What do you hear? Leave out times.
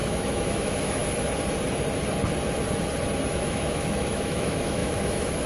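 Steady drone of idling engines with a faint constant whine, unchanging throughout.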